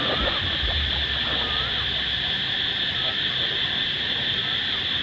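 Steady evening chorus of insects, a constant high buzz, with a short chirping call repeated about once a second. Near the start there is a water splash as the hooked arapaima breaks the surface.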